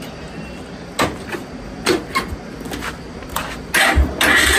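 A few light clicks, then about four seconds in the single-cylinder engine of a Bajaj Pulsar 220 motorcycle starts on the electric starter at the first press and settles into running with a steady low pulse.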